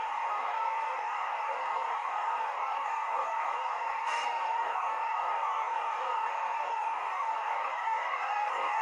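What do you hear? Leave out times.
Sound-decoder recording of a Class 43 Warship diesel's engines idling steadily, played through a model locomotive's small speaker.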